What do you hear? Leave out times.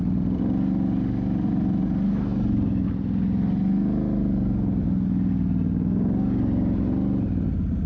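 Can-Am Outlander XMR 1000 ATV's V-twin engine through an aftermarket Big Gun exhaust, running under way, its note rising and falling as the throttle opens and eases off.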